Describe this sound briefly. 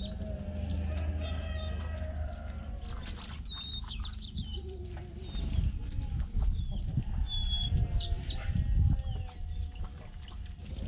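Flock of small songbirds feeding on the ground, chirping and calling with many short, varied whistles, with wings flapping as some fly up into the trees.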